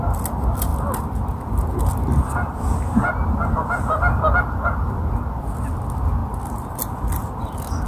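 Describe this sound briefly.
Geese honking on a lake.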